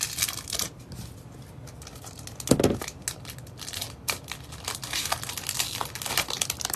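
Foil wrapper of a Pokémon trading card booster pack crinkling and tearing open, with a dull thump about two and a half seconds in.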